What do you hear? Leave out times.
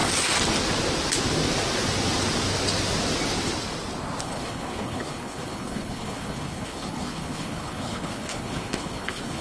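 Small twig-and-stick campfire crackling.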